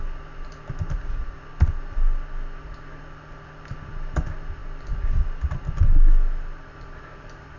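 Typing on a computer keyboard: irregular, scattered keystrokes, over a faint steady hum.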